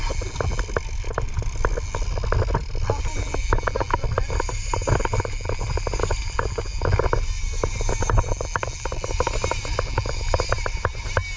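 Big-game lever-drag fishing reel giving line as a hooked marlin pulls drag, a rapid, irregular clicking over a steady low rush of wind and boat noise.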